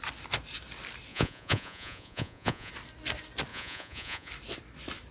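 Clay soil being dug and scooped out by hand around wild yam roots: a dozen or so faint, irregular scrapes and crumbling clicks of clods and dry roots.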